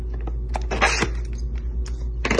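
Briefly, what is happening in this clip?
A cardboard trading-card hanger box being handled and turned over in the hands: irregular light clicks, taps and rustles of cardboard, with a few louder scrapes, over a steady low hum.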